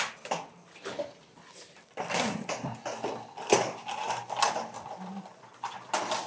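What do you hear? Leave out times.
Racing pigeons pecking grit from their feed bowls: irregular light taps and clicks on the bowls.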